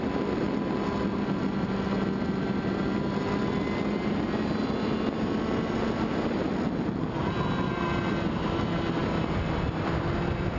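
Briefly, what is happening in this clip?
Two-stroke racing kart engine at high revs, recorded from the onboard camera with wind rushing over the microphone. The engine note holds steady, with brief dips in pitch a few times.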